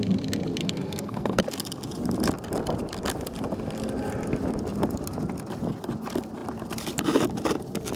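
A screwdriver working small Phillips screws in a van's plastic floor trim, then hands tucking a cable under the trim: a run of irregular clicks, scrapes and rattles.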